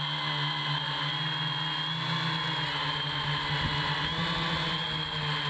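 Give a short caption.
Electric motors and large two-blade propellers of a hexacopter running in flight, a steady buzzing hum whose pitch wavers up and down as the motors change speed.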